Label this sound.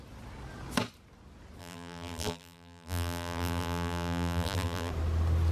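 axe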